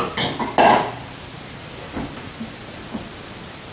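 Strawberries tipped from a glass bowl into a Vitamix 5200 blender container, a short clatter at the start, followed by a single sharp knock of a dish on the counter just under a second in.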